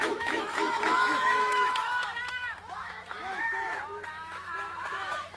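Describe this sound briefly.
A group of young people shouting and cheering excitedly, many high voices overlapping.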